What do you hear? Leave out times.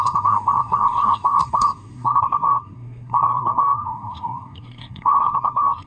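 Zebra dove (perkutut) cooing.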